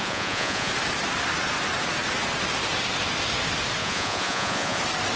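Ocean surf breaking and churning over the shore, a steady rush of water noise.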